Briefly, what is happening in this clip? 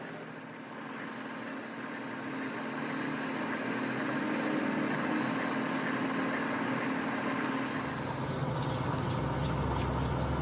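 Metal lathe running while a cutting tool turns down a steel shaft, a steady machine noise with the sound shifting abruptly a few times.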